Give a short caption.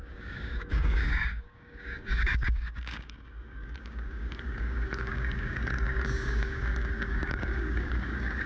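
Tunnel car wash heard from a camera on the outside of the car: a steady rush of water spray over a deep rumble.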